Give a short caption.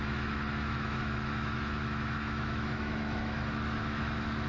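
Big-bore 440 Honda 400EX quad's single-cylinder four-stroke engine, fitted with an HMF muffler, pulling away from low revs and accelerating hard.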